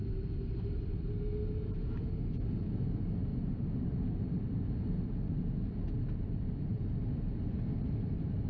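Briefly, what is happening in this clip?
Steady low rumble of an Airbus A330-300 taxiing after landing, heard from inside the cabin at a window seat.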